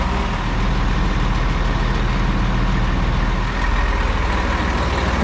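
Diesel engine of a truck-chassis toterhome idling steadily.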